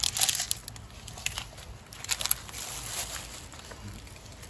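A plastic bag crinkling and crackling as it is handled, with irregular light clicks and one sharp click at the start.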